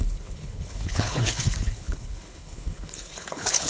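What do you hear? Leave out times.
A kayak on the water: a few irregular bursts of splashing and rustling, with light knocks, over a low background rumble.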